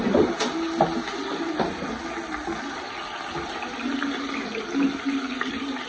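Tomato and onion sauce simmering in a pan, a steady bubbling hiss, with a few light knocks of the stirring spoon against the pan in the first couple of seconds.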